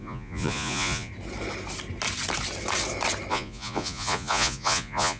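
A tarot deck being shuffled by hand: a soft rustle of cards about half a second in, then a run of quick, sharp card clicks that stops shortly before the end.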